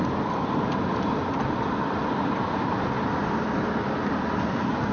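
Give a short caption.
Car cabin noise while driving slowly: steady engine hum and tyre noise, the engine note shifting a little.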